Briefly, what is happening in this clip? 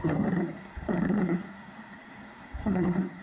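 EMG loudspeaker sound of myokymic discharges.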